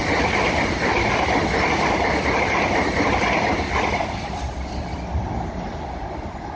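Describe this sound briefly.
Electric multiple-unit trains running through the station.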